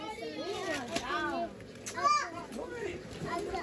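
Young children talking and calling out over each other in unclear words, with one louder call a little after halfway.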